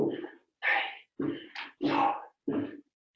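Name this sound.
human voice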